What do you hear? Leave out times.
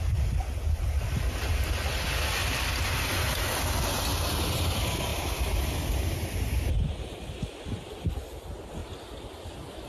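Wind gusting on the microphone, over the faint sound of a Lexus GX470 SUV driving slowly through snow.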